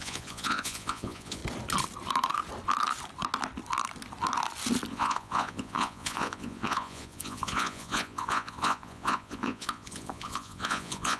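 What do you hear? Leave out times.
A person biting into and chewing a block of white chalk close to the microphone: a continuous run of sharp, crisp crunches as pieces snap off and are ground between the teeth.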